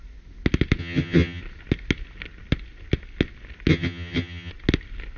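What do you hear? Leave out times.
Fireworks display: a rapid series of sharp bangs as shots launch and burst.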